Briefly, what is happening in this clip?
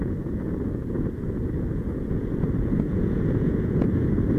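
Wind buffeting an action camera's microphone in paraglider flight.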